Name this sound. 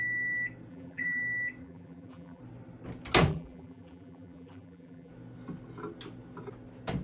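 microwave oven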